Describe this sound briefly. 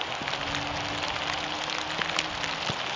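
Steady light rain falling on leaves and leaf litter, with scattered sharp drop ticks.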